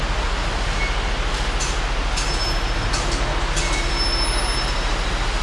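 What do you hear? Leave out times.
Steady, loud low rumble of Skytrain station background noise, with a few faint short high tones and light clicks.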